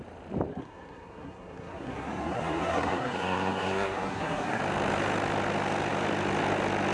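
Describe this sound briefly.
Light aircraft's piston engine droning, with gusts of wind buffeting the microphone over the first two-thirds.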